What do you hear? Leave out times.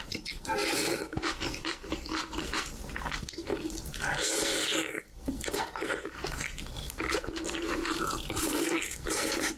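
Close-miked wet chewing and lip smacking of soft, chewy stew food, a rapid run of moist clicks.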